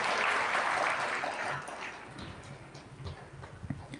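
Audience clapping that dies away over about two and a half seconds, leaving a very quiet stretch with a few scattered claps near the end.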